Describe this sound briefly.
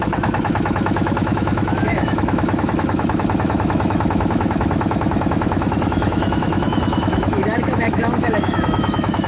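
Boat engine running steadily under way, a rapid, even pulsing beat.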